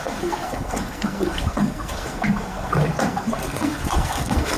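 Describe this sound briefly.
Scattered light knocks and clicks of someone moving about and climbing aboard a fiberglass fishing boat.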